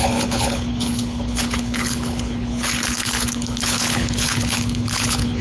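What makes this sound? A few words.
plastic bag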